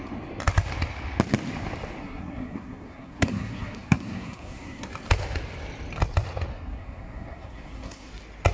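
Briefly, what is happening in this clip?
Aerial fireworks display.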